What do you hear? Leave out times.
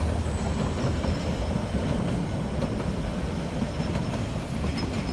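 Harz narrow-gauge steam train running past: the rumble and clatter of its wheels on the rails grow louder as it approaches and fade as it pulls away.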